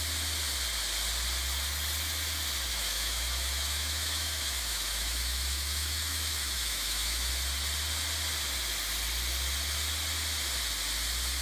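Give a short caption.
Wet abrasive blast nozzle spraying continuously against an aluminum tanker shell, a loud steady hiss as paint and oxidation are stripped. A slow, even low throb pulses beneath it.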